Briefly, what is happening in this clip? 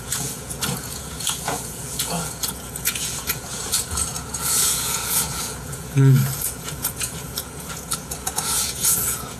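A person eating pizza close to the microphone: wet chewing and lip-smacking clicks, with light clatter of a plate being handled.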